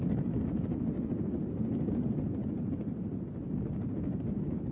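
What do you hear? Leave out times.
Helicopter's rotor and engine running steadily, heard from on board as a dense, unbroken low drone.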